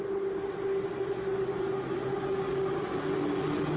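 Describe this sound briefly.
EP07 electric locomotive and its passenger carriages gathering speed past on the track.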